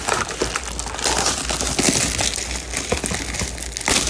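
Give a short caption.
Plastic packaging of a 2022 Topps Chrome hobby box crinkling and tearing as the sealed box is unwrapped and opened, in irregular spells with sharp clicks and a couple of short pauses.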